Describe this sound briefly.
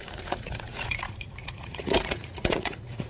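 Small hard objects being rummaged through by hand: an irregular string of clicks, clinks and knocks.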